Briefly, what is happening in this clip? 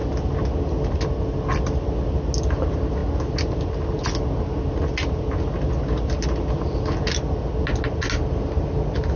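Scattered light metallic clicks and clinks of hand tools and small parts while a three-phase alternator is taken apart, over a steady low hum.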